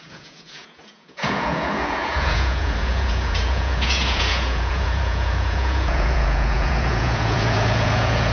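International 686 tractor's diesel engine cranked and started about one and a half seconds in, then running steadily. About five and a half seconds in its note changes as the tractor is driven off.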